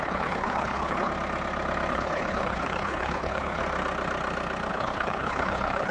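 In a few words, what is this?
tractor engine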